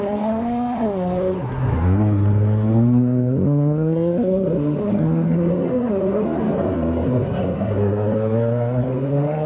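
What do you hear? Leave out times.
Several Japanese sports cars, Nissan 350Zs among them, pulling away one after another and accelerating past. Each engine note climbs in pitch, drops at a gear change and climbs again.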